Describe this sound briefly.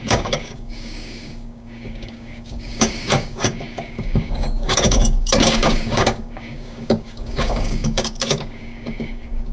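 Small metallic clicks and rattles of an adjustable wrench on the nuts of braided faucet supply hoses at chrome angle stop valves, loosening the hoses off. The clicks come irregularly, in short clusters.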